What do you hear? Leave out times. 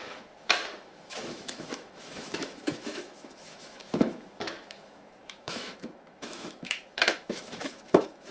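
Cardboard boxes handled on a wooden tabletop: scattered knocks and thuds as boxes are set down and turned.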